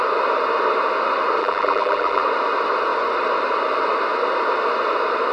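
Steady static hiss from a CB radio's speaker, with no voice on the channel.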